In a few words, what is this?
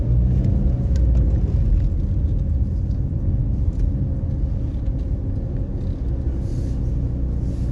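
car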